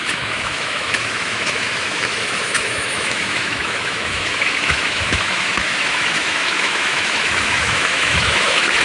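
Water of a small rocky waterfall stream rushing steadily, growing louder toward the end, with a few sharp clicks.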